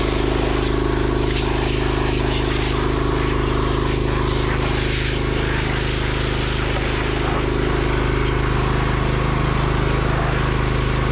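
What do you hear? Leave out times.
Pressure washer running steadily, its motor humming under the hiss of the water jet blasting grime off a diesel engine block.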